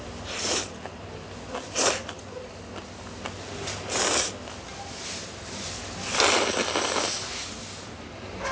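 A person slurping chewy spicy jjolmyeon noodles from a bowl, in four or five noisy slurps, the longest a little past the middle.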